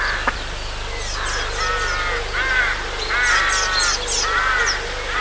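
Birds calling at dawn: a run of repeated calls, about one every two-thirds of a second, with thin high chirps from smaller birds over them.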